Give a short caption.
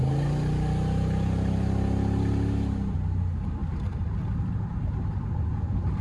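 LS V8 engine of a swapped Camaro Z28 accelerating.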